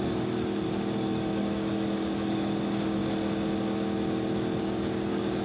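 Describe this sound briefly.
2015 Yamaha R1M's crossplane-crank inline-four engine running through an Akrapovic exhaust, holding a steady pitch as the bike cruises at a constant speed, over a steady rush of noise.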